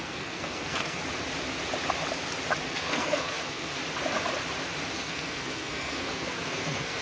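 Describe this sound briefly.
Water splashing and sloshing as a person wades through shallow water dragging in a cast net.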